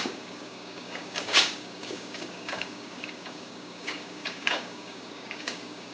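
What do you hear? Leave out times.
Ragdoll kittens playing on a corrugated cardboard scratcher: scattered knocks, scrapes and scratches of paws and claws on the cardboard.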